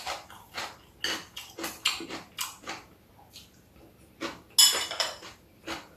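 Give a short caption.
Metal chopsticks and a spoon clicking and scraping against ceramic bowls and plates in quick irregular taps, with chewing in between.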